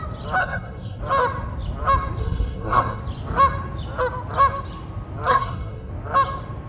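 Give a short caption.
Canada geese honking.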